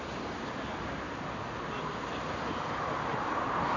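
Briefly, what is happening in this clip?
City street traffic running alongside, with wind rushing over the microphone as the bicycle moves.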